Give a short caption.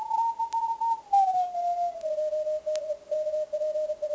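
Morse code (CW) signals received on an Icom IC-7600 HF transceiver and played through a speaker: a single beeping tone of about 600 Hz, keyed on and off, heard through a narrow CW filter.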